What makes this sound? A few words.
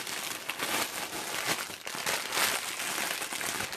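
plastic bag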